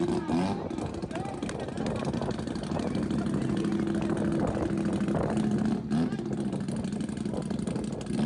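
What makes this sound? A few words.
car engine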